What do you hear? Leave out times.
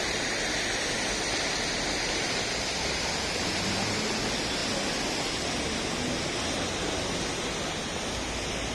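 Steady outdoor city ambience: an even hiss-like wash of distant sound, with faint slow swells and no distinct events.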